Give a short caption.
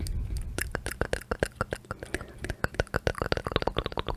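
Close-miked ASMR mouth sounds, rapid wet clicks and smacks, mixed with fingertips tapping on the keys of a backlit computer keyboard.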